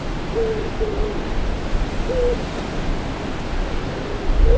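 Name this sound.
owl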